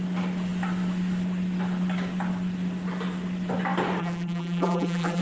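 Metal ladle and steel bowl clanking against a wok, a string of sharp clinks and knocks with the loudest about three and a half seconds in, over a steady low hum.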